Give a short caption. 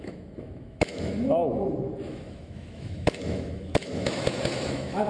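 Men's voices talking, broken by three sharp cracks of airsoft fire, the last two close together, with a quieter stretch between the talk.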